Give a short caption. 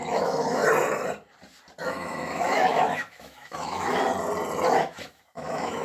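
A dog growling in play while tugging at a toy held by a person.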